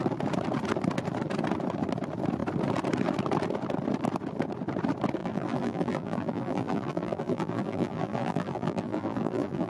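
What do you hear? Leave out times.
Double-stack container freight train rolling past: a steady rumble of steel wheels on the rails, thick with fine rapid clatter.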